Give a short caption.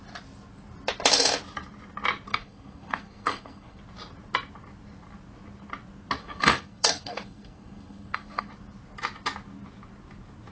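Scattered clicks, taps and light knocks of a plexiglass printer bed and its small hardware being handled and fitted onto the carriage.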